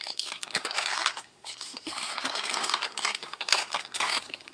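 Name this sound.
plastic bag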